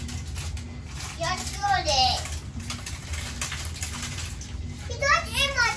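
A child's voice speaking in two short bursts, about a second in and again near the end, over a steady low hum.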